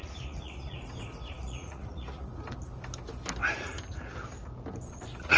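A songbird singing a quick run of repeated notes, about five a second for the first two seconds or so, with a few fainter chirps after. Under it runs a low, steady rumble.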